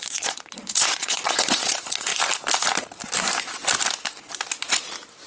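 Foil Pokémon booster pack wrapper being torn open and crinkled as the cards are pulled out: dense crackling crinkles that thin out near the end.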